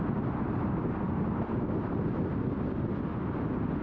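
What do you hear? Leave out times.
Steady road noise of a car cruising on a freeway, mostly tyre noise.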